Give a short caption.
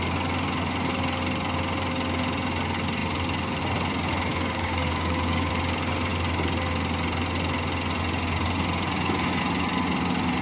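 Komatsu PC200 long-reach excavator's diesel engine running steadily.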